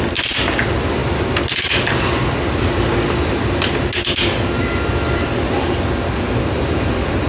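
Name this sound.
ratchet wrench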